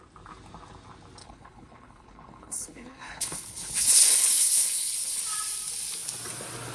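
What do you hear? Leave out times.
A raw steak sizzling in a hot stainless-steel frying pan.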